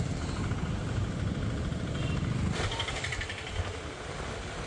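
Motor scooter riding along a road: engine and road noise with a heavy low rumble, which eases and turns hissier about three seconds in.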